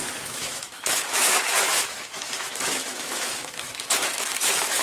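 Plastic packaging crinkling and rustling as it is handled and pulled out of a parcel by hand, louder about a second in and again from about four seconds in.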